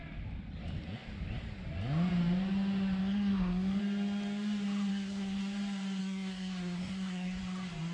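Train horn sounding one long steady blast of about seven seconds; its pitch rises quickly as it starts about two seconds in, then holds level until it cuts off near the end.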